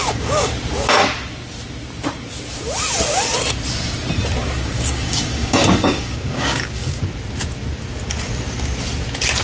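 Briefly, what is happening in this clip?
Steel rear axle shaft and its wheel flange being handled on a steel workbench: a few sharp metal knocks and clinks.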